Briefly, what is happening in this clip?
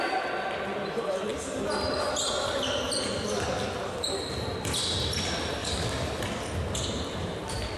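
A futsal ball being kicked and bouncing on a wooden sports-hall floor, with players' voices calling out, all echoing in a large hall.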